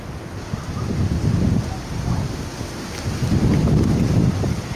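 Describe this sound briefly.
Wind buffeting the microphone in gusts.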